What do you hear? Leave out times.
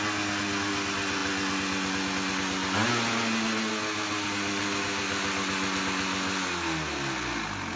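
Sachs XTC125's 125 cc single-cylinder motorcycle engine running at a steady idle.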